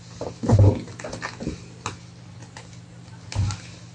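Two-month-old Oriental kittens play-fighting on carpet: soft thumps and scuffles as they tumble and swat at each other, the loudest about half a second in and another near the end.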